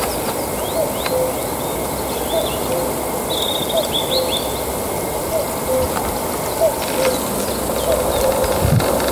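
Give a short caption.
Spring woodland birds.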